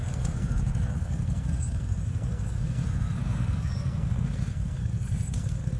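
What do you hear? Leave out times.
Quad ATV engine running steadily at low revs as the machine creeps down a steep leafy slope.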